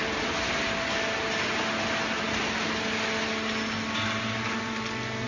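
Automatic horizontal cardboard baling press and its feed conveyor running: a steady mechanical hum and hiss of motors and hydraulics, with a lower hum joining about four seconds in.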